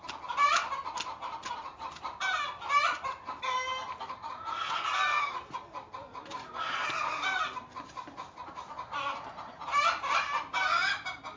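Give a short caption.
A flock of chickens clucking and squawking without pause, many short calls overlapping.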